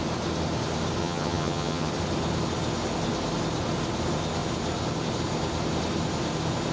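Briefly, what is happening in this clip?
Large multi-cylinder marine diesel engine running steadily in a ship's engine room: a loud, even drone with a strong hiss.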